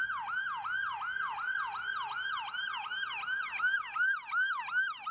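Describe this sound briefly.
Emergency vehicle sirens of passing fire trucks and police cars. A wail sweeps up and down.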